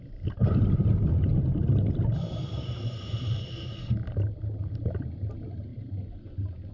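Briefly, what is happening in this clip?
A scuba diver breathing through a regulator underwater.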